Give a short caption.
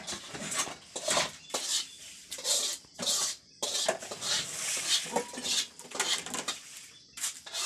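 Metal pots, pans and plastic dishes clattering and knocking as they are handled at the stove and shelves.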